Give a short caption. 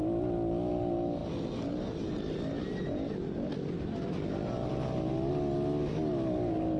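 Small four-stroke single-cylinder pit bike engine heard close up from on board, revving up and down hard as the rider works the throttle and gears around the track. The revs climb and fall again and again, with short lulls where the throttle is rolled off.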